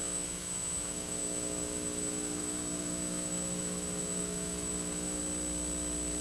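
Steady electrical hum with a thin high whine above it, unchanging. It is the noise of a silent film's transfer and carries no sound from the scene.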